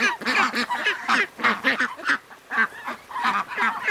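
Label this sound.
machete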